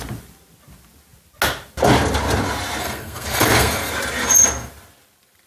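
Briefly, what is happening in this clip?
Incubator egg trays being handled and slid along their runners.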